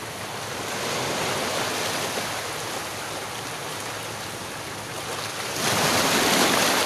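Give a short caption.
Small waves washing in over a rocky, stony shore, the surf rushing and fading, with three swells.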